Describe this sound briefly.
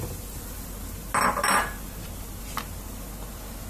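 A handful of separate clinks and knocks of a bowl and cooking utensils against a metal kadhai while soya chunks are tipped into boiling water.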